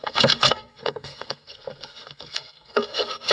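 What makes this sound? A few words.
rifle bolt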